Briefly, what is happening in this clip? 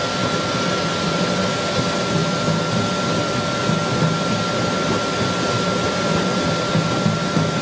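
Combined corn flour mill machine running steadily while milling maize, a loud even whir with a constant high whine over it.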